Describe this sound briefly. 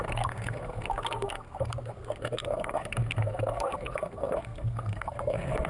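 River water sloshing and splashing around a camera held at and below the surface, with a muffled low rush while it is underwater. The splashing comes and goes in surges.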